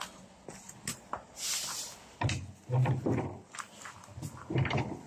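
Dull knocks and rattles of an old bus's folding door and glass panels being bumped and pushed, in two clusters about two and a half and four and a half seconds in, with light footsteps on grass between.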